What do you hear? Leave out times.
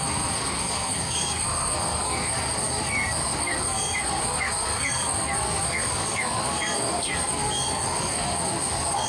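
Insects singing: a steady high-pitched drone with runs of short, quick, falling chirps repeating throughout.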